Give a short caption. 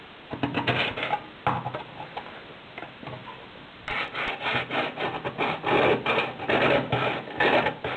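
Fine-toothed razor saw cutting through the plastic body of a Polaroid pack-film camera in quick back-and-forth strokes. It comes in two long spells, with a quieter stretch of a few scattered strokes and knocks between them.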